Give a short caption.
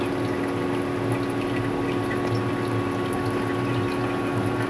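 Reef aquarium water trickling and splashing steadily, over a constant hum from the tank's pump.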